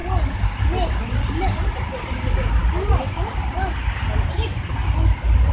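Street background: a strong, uneven low rumble from traffic and the microphone, with a voice talking in short syllables over it.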